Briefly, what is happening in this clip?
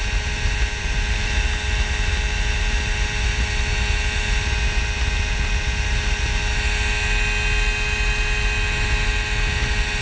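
Phantom X1 ultralight's engine and propeller droning steadily in cruise flight, heard from the open cockpit with wind rushing past.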